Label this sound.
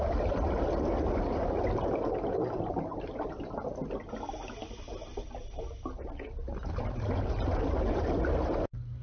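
water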